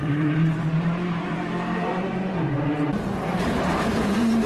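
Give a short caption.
Rally car engine revving hard through the stage, its pitch climbing and dropping again and again with gear changes and lifts off the throttle.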